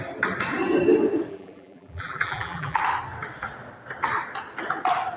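Table tennis ball struck back and forth in a rally: a string of sharp, hollow clicks as it hits the rackets and bounces on the table.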